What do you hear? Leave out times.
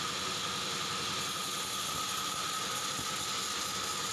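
Small band sawmill running steadily while it cuts short pieces of wood: a constant mechanical drone with a steady high whine, and a few light clicks as the wood is worked through.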